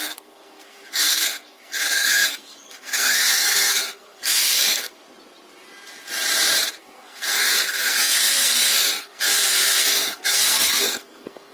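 Small handheld Krisbow corded electric drill with a thin bit run in about a dozen short bursts, each under about a second, boring a hole in a small piece of bamboo held in the fingers. The bursts stop shortly before the end.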